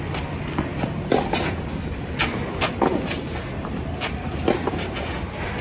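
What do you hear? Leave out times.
Tennis ball struck back and forth by rackets in a rally.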